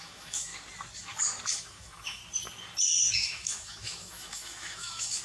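Scattered short, high-pitched animal squeaks and chirps, the loudest about two and a half seconds in.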